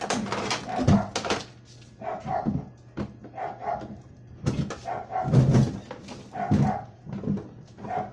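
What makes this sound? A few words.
dog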